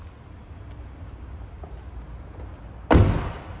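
Rear door of a 2018 Toyota Camry shut once, a single sharp slam about three seconds in that dies away quickly, after faint handling noise.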